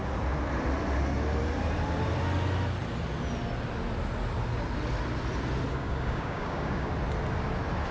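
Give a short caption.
Road traffic: vehicle engines running and passing in a steady rumble.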